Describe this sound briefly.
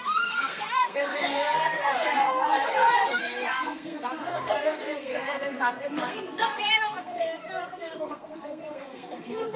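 Many children's voices chattering and talking over one another in a large hall. The chatter dips briefly.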